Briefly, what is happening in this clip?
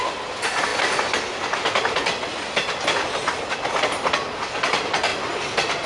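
Freight train of covered hoppers and boxcars rolling past, its steel wheels clicking and clanking steadily over the rail joints.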